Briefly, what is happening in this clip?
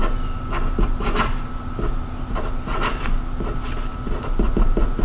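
Sharpie marker writing on paper: a run of short, quick scratchy strokes as letters and small circles are drawn.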